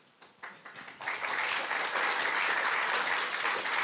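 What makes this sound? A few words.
applause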